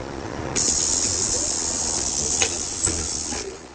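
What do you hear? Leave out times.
PAZ-320302 bus engine and running gear rumbling in the cabin.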